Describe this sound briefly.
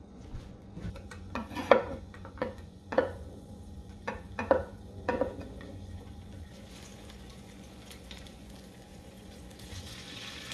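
Olive oil frying in a nonstick pan.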